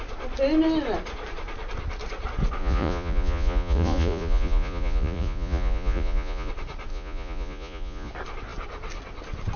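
A Rottweiler panting with its tongue out, a soft, rhythmic run of breaths.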